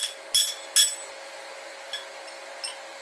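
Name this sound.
hammer on anvil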